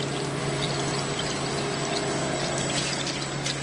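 Lubricating oil overflowing from the end of a turbo bearing housing and running into a plastic tub, over a steady low machine hum.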